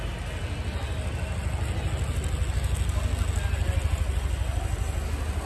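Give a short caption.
Steady low rumble of a large exhibition hall's background noise, swelling and sagging, with distant voices.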